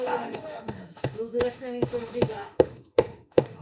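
Pestle pounding lumps of incense and kamangyan resin in a mortar: sharp strikes about two to three a second, crushing the resin toward a powder.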